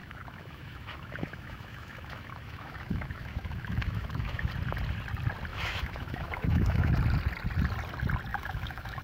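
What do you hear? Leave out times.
Wind rumbling on the microphone with scattered rustles and small clicks.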